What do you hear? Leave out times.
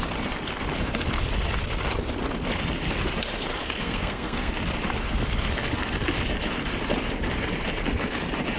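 Mountain bike rolling over a rocky gravel fire road: a steady rumble of tyres on loose stones, with wind buffeting the microphone and occasional sharp clicks from the bike jolting over rocks.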